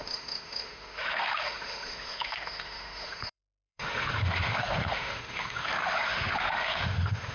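Light water sounds, then, after a short gap, a person wading through a shallow river, the water swishing and splashing around the legs.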